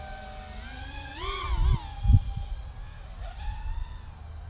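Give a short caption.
Mini FPV quadcopter's four 1306 brushless motors spinning 3-inch three-blade bullnose props, a whine that rises and falls in pitch as the throttle changes.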